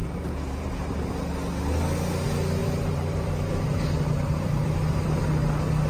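Chevrolet Silverado SS clone pickup's freshly rebuilt engine with a new cam, running under way and heard from inside the cab; its note steps up and climbs about one and a half seconds in as the truck pulls.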